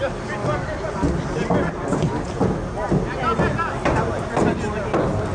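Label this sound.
voices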